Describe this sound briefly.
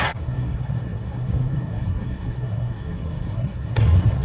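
Table tennis rally.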